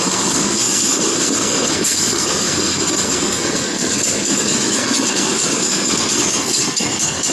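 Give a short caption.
Freight train cars rolling past a grade crossing, their wheels clacking steadily over the rails.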